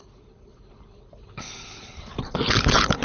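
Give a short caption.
Rustling and scraping noises close to the microphone: a short stretch of hiss-like rubbing.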